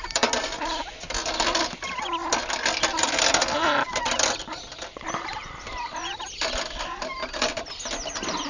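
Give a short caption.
A flock of ducklings peeping with many short, high calls while they feed, with a few sharp taps scattered through.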